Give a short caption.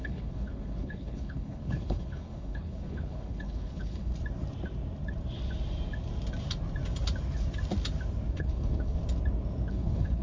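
Inside a car, a low engine and road rumble runs throughout.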